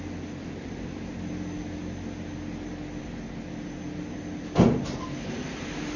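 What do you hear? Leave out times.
Funitel gondola cabin rolling slowly through the station over the drive tyres, a steady mechanical hum with low droning tones.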